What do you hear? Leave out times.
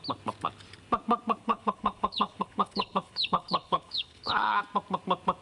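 A man imitating a mother hen's call.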